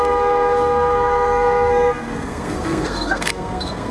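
A car horn held in one steady honk for about two seconds, cutting off suddenly.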